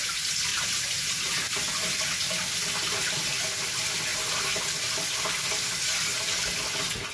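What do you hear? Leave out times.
A few clicks and knocks.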